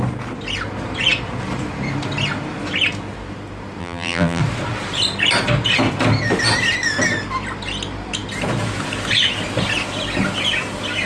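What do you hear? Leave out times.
Caged budgerigars chirping and squawking in a rapid run of short, high calls.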